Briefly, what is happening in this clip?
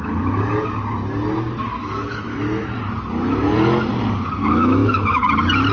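Ford F-150 pickup doing donuts.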